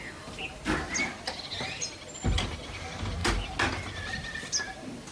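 Small birds chirping here and there, with a handful of sharp taps or knocks (the loudest about three and a half seconds in) and a brief low rumble around the middle.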